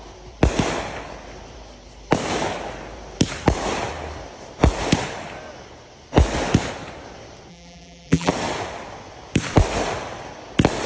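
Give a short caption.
Consumer firework cake firing shot after shot of gold-star bursts.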